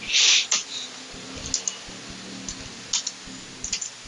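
A few faint, sparse clicks of keystrokes on a computer keyboard over near-silent room tone.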